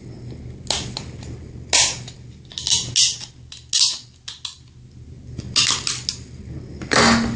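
Sharp scissors cutting through cooked crab shell: a series of crisp cracks and snips at uneven intervals, the loudest near the end.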